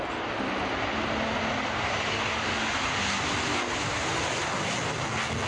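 Twin-engine MiG-29 jet fighter taking off on afterburner: a loud, steady jet roar.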